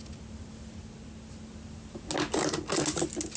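A quick flurry of sharp clicks and taps about halfway in, lasting about a second and a half, from hands handling things right next to the phone's microphone.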